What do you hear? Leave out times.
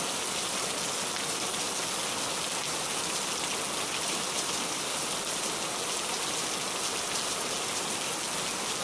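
Steady heavy rain, an even hiss of drops falling on surfaces, with a few faint individual drop ticks.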